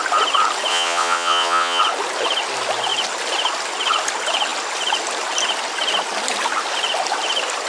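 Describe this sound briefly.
Shallow stream water running steadily.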